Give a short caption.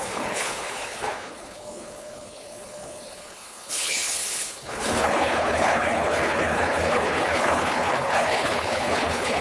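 Concrete block production machinery running with a loud, steady hum.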